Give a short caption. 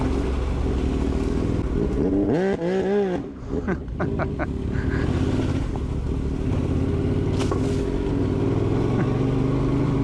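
Motorcycle engine running steadily under way on a dirt track.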